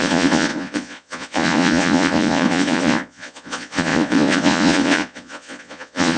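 Buffalo wings and sauce being shaken in a lidded plastic bowl to coat them: about four bouts of rattling shaking, each a second or two long, with short pauses between.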